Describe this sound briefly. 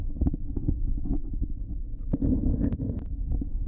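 Muffled low rumble of stream water heard through a camera held underwater, with irregular clicks and knocks throughout.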